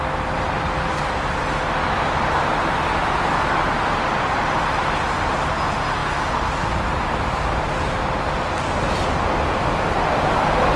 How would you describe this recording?
Recorded beneath Gravelly Hill Interchange in Birmingham, otherwise known as Spaghetti Junction, with a Zoom H4N. We were stood next to Tame Valley Canal with traffic passing approximately 20m above our heads. With thanks to Ian Rawes and Bobbie Gardner.